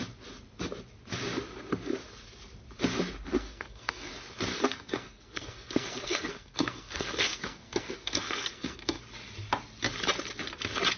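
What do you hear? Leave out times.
Hands kneading and squeezing slime, making quick irregular clicks and pops.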